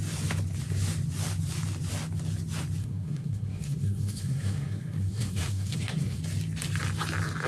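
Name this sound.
rustling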